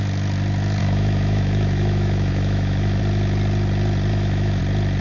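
Suzuki GSX-R 600 inline-four engine through an M4 GP slip-on exhaust: a quick throttle blip dies away at the start, then the engine runs at a steady speed for about five seconds, and sharp revving blips start again just before the end.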